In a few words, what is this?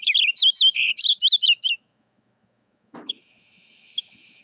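purple finch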